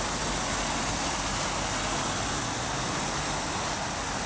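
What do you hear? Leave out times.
Articulated lorries' diesel engines running as they drive slowly across a truck-stop yard, under a steady hiss of road noise.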